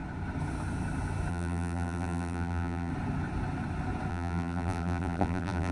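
Jeep engine running at a low, steady idle as the Jeep crawls slowly down a steep dirt drop, with a single light knock near the end.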